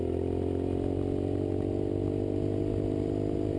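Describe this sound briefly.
Kawasaki KLX110 mini dirt bike's small four-stroke single-cylinder engine running under load.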